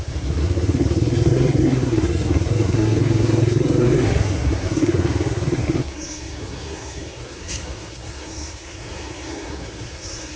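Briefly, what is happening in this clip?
A motor vehicle engine running steadily close by.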